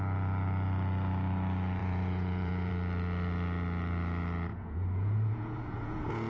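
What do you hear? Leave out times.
A motor vehicle's engine running with a steady drone.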